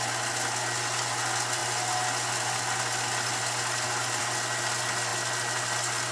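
Billiard cue lathe's electric motor running at a steady speed with the cue shaft spinning: a constant low hum with a faint hiss above it.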